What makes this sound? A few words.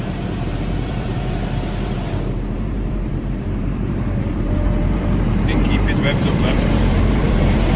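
telehandler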